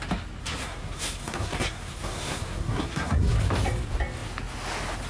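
Handling and movement noises: scattered light clicks and rustles, with a dull thump about three and a half seconds in.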